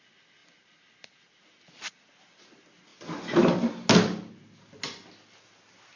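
Drawers and cupboard doors of a 1970 Hygena kitchen being opened and shut: a few light knocks, then a drawer sliding out and pushed shut with the loudest bang about four seconds in, followed by two more knocks.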